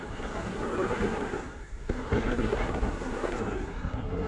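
Downhill mountain bike with VeeTire Snap WCE tyres rolling fast over a dirt trail: tyre noise, bike rattle and wind on the microphone. About two seconds in the sound drops away briefly and comes back with a knock.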